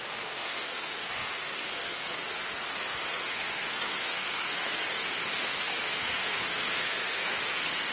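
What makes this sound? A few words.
wind and rain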